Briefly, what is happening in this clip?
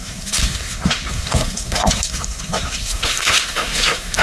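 Irregular knocks, snaps and rustles of sticks and firewood being handled beside a small wood fire crackling in a stone fire pit.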